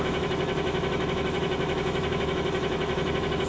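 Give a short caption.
Cummins ISL-G natural-gas engine of an Orion VII bus idling steadily, heard from inside the bus.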